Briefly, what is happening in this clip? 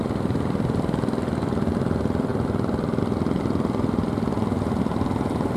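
Motorized wooden outrigger fishing boat's engine running steadily as the boat motors past.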